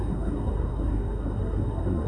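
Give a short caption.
Steady low hum inside a Kia Seltos cabin.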